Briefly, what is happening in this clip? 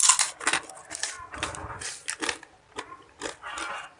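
A person eating a Padang rice meal by hand, chewing and crunching: irregular sharp crunches and smacks with short quiet gaps between them.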